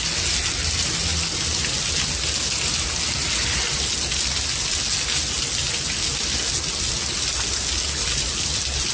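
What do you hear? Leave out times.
Steady rain of a rainstorm: a dense, even hiss of falling drops with many fine individual taps, over a low rumble.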